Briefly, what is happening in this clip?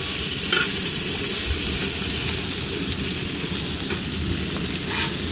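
Fish steaks sizzling in oil on an iron tawa, a steady frying hiss, with scattered sharp scrapes and taps of a metal spatula on the pan as the pieces are turned.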